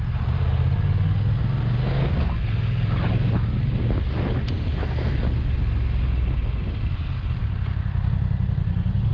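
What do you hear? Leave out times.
BMW F900XR's parallel-twin engine running while riding, its low note rising and falling with the throttle, under heavy wind rush on the microphone.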